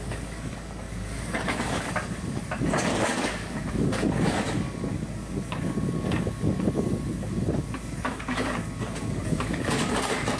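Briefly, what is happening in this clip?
Kobelco mini excavator's diesel engine running steadily under load while its grapple swings bagged waste and rubble into a dump truck, with repeated spells of rustling, clattering and knocking from the debris.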